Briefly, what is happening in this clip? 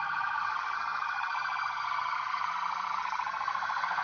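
Fire engine and ambulance sirens sounding together, overlapping wails that rise and fall and bursts of fast yelping sweeps.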